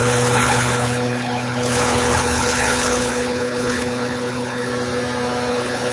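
Stihl BR 430 backpack leaf blower's two-stroke engine running steadily at speed, its air blasting through a long PVC pipe extension into a roof gutter, with the rushing air noise swelling louder in several surges.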